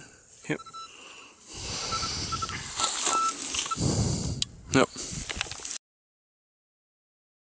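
Rustling and handling noise close to the microphone while a metal detector gives short, uneven beeps at one steady pitch. The sound cuts off abruptly to silence about five and a half seconds in.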